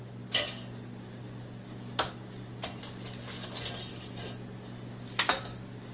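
Metal tongs clinking against a nonstick air fryer basket and a glass bowl as chicken wings are picked out and dropped in: about six sharp, separate clinks spread over several seconds.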